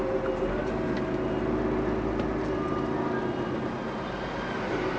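HGV lorry engine running at low speed, heard from inside the cab as the truck crawls along: a steady, even hum.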